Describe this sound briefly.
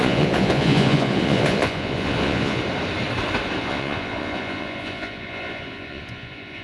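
Locomotive horn blowing loud at close range.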